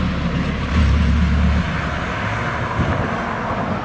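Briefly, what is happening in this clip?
Road traffic on a two-lane highway.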